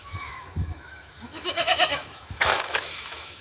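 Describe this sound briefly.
Goat bleating.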